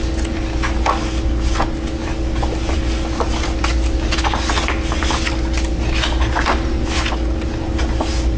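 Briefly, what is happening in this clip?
Paper book pages being turned and smoothed by hand: scattered soft rustles and flicks, over a faint steady electrical-sounding hum.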